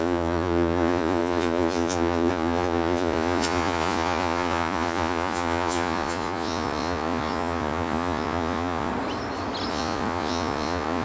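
Steady outdoor background noise, with scattered sharp clicks and faint high chirps in the second half.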